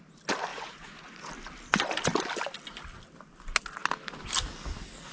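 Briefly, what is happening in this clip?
Scattered sharp clicks, knocks and rustles from fishing rod and reel handling at the water's edge, about six separate knocks.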